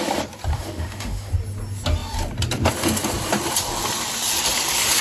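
Epson ET-16600 EcoTank printer running its print-head cleaning cycle: a low motor hum for a few seconds, with clicks and knocks from the mechanism.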